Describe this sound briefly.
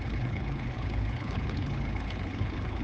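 Thermite reaction burning in a rail-welding crucible, a steady hiss as molten steel and slag pour off into the collection tray, over the steady hum of an idling engine.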